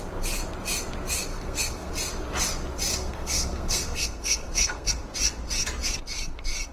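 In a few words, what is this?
de-shedding tool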